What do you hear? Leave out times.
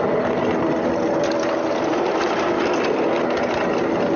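Homemade miniature ride-on train running steadily along its track: a steady motor drone holding several tones, with light clicking and rattling over it.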